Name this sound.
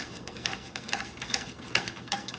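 spoon stirring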